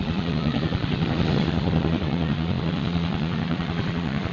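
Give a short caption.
Helicopter running steadily: a rapid rotor beat over a constant engine hum, loud throughout.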